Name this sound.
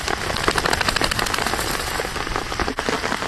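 grass rustling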